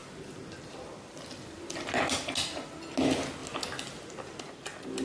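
Silicone spatula stirring cooked sago pearls into thick blended papaya in a glass bowl: soft stirring, with a few sharper knocks and scrapes against the glass about two to three seconds in, the loudest just after three seconds.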